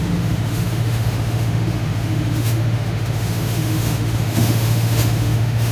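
A steady low hum under an even hiss, with a few brief faint clicks or rustles.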